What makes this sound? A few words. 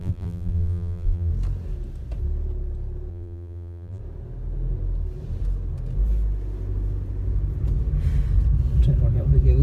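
car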